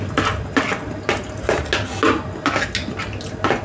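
Metal spoon clicking and scraping against a plastic bowl while scooping up fried noodles: a long run of sharp clicks at an irregular pace.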